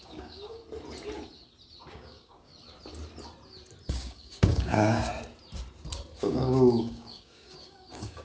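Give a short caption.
Eating sounds: hands squelching and scooping soft, watery rice on steel plates, with chewing and small clicks.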